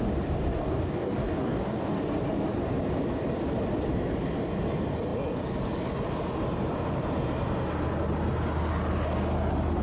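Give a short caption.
Union Pacific Big Boy 4014, a 4-8-8-4 articulated steam locomotive, and its train passing at speed.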